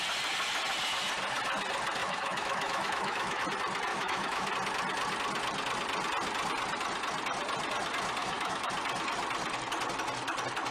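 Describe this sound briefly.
Cummins marine diesel engine running steadily, with a fast firing rhythm; its exhaust carries cooling water supplied from a hose.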